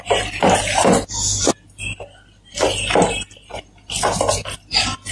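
Soft, irregular squishing and leaf rustling as fingers press sticky jaggery-and-rice-flour kottappam dough into a folded bay-leaf cone, in short bursts with brief pauses.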